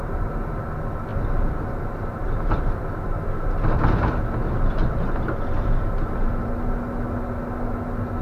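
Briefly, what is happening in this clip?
Coach bus on the move, heard from the driver's cab: steady engine drone and road rumble, the engine note drifting slightly up and down.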